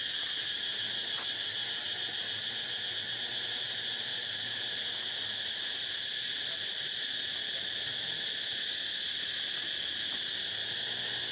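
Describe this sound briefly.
Steady insect chorus, a continuous high-pitched buzz.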